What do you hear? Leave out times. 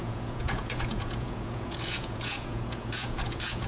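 Sharp metallic clicks and taps of a socket and ratchet being handled and fitted to the gear-oil drain plug on an outboard's lower unit.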